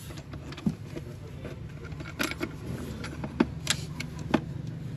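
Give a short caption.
Plastic clicks and knocks as a Suzuki Alto's air filter housing lid and intake duct are handled and pressed back into place.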